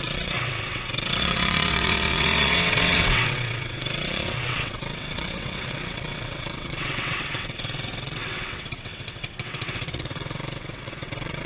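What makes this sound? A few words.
motorcycle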